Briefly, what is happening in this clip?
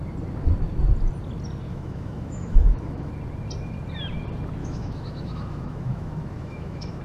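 Birds chirping now and then with short, high calls that slide downward, over a steady outdoor background.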